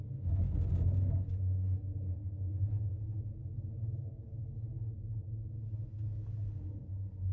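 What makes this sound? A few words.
cable car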